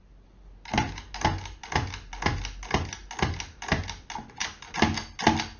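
Schubert DRV hand-cranked pinwheel calculator clacking in a rapid, even series, about three clacks a second, starting about half a second in. The carriage is being stepped along its positions with the shift lever beside the drive crank.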